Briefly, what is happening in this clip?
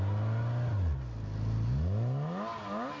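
Supercharged 1994 Porsche 968's 3.0-litre four-cylinder engine, warmed up, idling steadily and revved.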